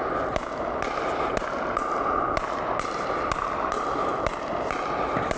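Pickleball paddles hitting a plastic pickleball in a fast backhand-to-backhand volley rally: sharp, evenly spaced pops about two a second as the ball goes back and forth. A faint steady hum runs behind them.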